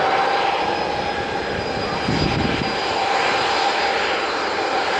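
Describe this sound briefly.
Boeing 737-800's CFM56-7B turbofan engines running at taxi power.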